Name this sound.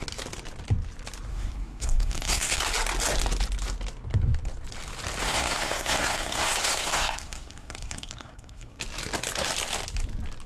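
card pack wrapper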